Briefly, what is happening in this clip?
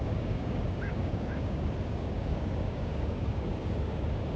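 Ocean surf breaking and washing up a sandy beach: a steady, continuous rush of waves.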